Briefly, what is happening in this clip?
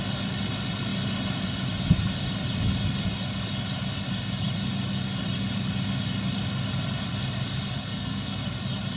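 New Holland combine harvester running under load while cutting and threshing grain.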